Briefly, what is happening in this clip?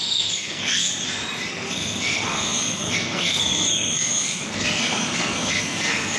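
Piglets squealing again and again, shrill and loud, as they are handled for teeth cutting.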